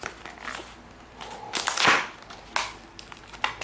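Stiff clear plastic blister packaging on a cardboard backing being pried and flexed by hand, crackling and clicking irregularly, with the loudest crunch about two seconds in. The packaging is stubborn and resists opening.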